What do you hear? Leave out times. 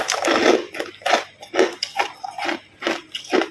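Hard ice being bitten and chewed close to the microphone: a dense run of crunches and cracks over a low steady hum.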